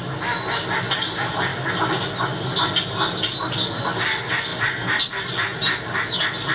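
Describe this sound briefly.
Wild birds at a feeder calling and chirping on a television's sound track: many short chirps, each dropping sharply in pitch, scattered throughout with no steady rhythm.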